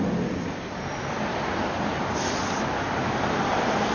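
Slow city street traffic: car engines idling and creeping along over a steady road rumble, with a short hiss about halfway through.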